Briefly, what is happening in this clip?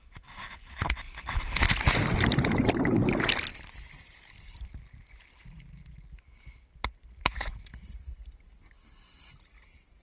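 Water sloshing and splashing around a camera at the lake surface.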